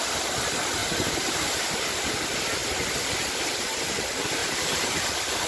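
Gega waterfall: a steady, even rush of water falling onto rocks, heard close to its foot.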